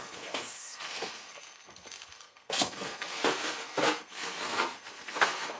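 Cardboard and plastic packaging rustling and crinkling as items are pulled out of a box, soft at first, then louder and busier from a sudden rustle a little under halfway through.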